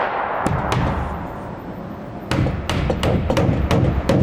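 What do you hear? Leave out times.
Hammer driving finishing nails into a wooden door frame.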